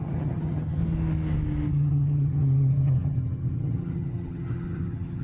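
Honda Hornet motorcycle engine running off the throttle, its note falling slowly and steadily as the bike slows.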